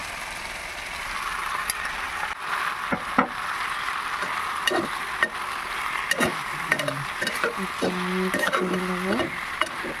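Marinated chicken pieces sizzling in hot oil with half-cooked potatoes and tomatoes, while a steel slotted spatula stirs them. The spatula scrapes and clinks irregularly against the aluminium pot.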